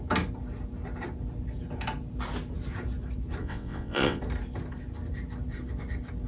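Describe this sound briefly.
Small clicks and scrapes of a wood-turning gouge being shifted and set in a wooden sliding jig against a stopped grinding wheel.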